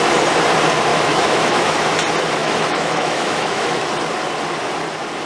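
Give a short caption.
Liebherr R 950 Demolition long-front excavator at work: the engine runs with a steady low hum under a dense rumble of concrete and rubble breaking and falling, with occasional faint knocks.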